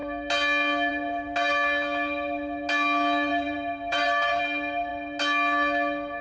Bruxelles, Rue du melon, les cloches de la Paroisse Sainte Marie / Brussels, Saint Marys Church, the bells.
Vorst, Belgium, 12 September 2009